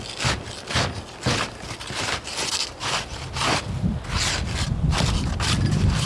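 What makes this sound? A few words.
snow shovel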